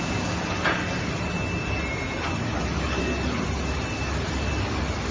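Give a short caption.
Steady hiss and hum of factory-floor machinery.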